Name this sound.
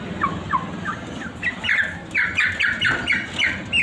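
chicken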